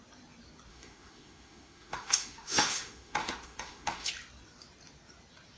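Metal fork clicking and scraping against a plastic bowl while gathering pancit noodles: a quick cluster of sharp clicks and short scrapes about two seconds in, lasting a couple of seconds.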